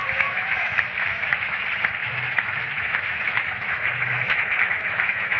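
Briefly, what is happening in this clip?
Live rock club audience applauding between songs.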